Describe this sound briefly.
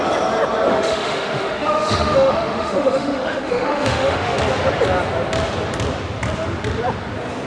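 Basketball bouncing on a wooden gym floor among players' and spectators' voices.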